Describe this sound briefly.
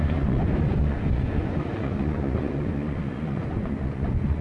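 Steam-hauled passenger train running past, the coaches' wheels rumbling and clattering on the rails.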